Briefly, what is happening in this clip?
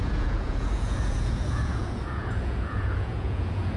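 A bird calling several times in short, separate calls over a steady low rumble.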